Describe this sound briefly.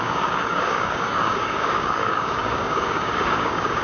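Large military helicopter lifting off and climbing away: steady turbine whine and rotor noise.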